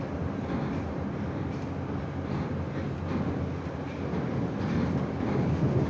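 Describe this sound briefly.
Moscow metro train running at speed, heard from inside the car by the doors: a steady rumble of wheels on the track.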